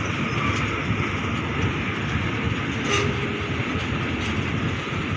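Freight train of railway tank wagons rolling past, its wheels running on the rails in a steady rumble, with one brief click about three seconds in.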